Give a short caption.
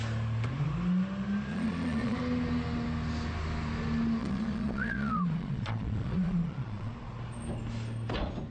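Engine of a McNeilus rear-loader garbage truck, heard close up from the side step: idling.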